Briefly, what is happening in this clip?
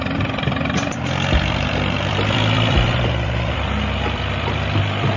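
Tractor engine running steadily with a low droning hum and irregular knocks.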